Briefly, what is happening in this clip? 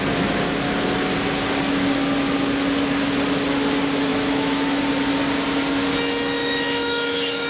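Feller buncher's disc-saw head and diesel engine running steadily.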